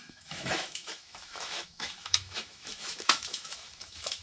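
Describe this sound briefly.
Irregular knocks, clicks and light scrapes from handling and fitting a furnace's sheet-metal panels and plastic fittings, with a few sharper knocks among them.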